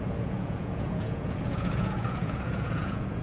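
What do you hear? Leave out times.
CC 201 diesel-electric locomotive's engine running steadily as the locomotive rolls slowly along the station tracks on a shunting move.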